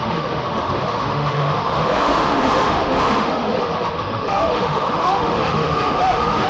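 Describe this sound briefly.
A small motor running steadily and loudly, with people talking over it.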